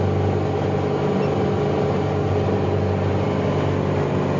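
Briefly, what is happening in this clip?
York reciprocating chiller running: a loud, steady mechanical hum of the machinery.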